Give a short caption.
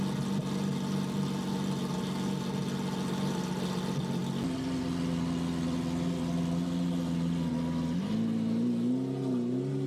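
Hamann Lamborghini Aventador's 6.5-litre V12 just after starting.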